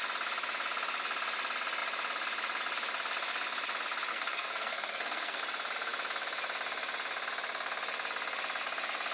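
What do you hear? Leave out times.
Single-cylinder engine of a walk-behind hand tractor running loud and steady as the machine tills weedy soil.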